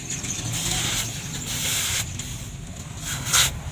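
Red-hot steel cleaver blade quenched in a water trough, hissing and sizzling as the water boils against it, loudest in the first two seconds and then easing off, with one brief louder burst about three and a half seconds in.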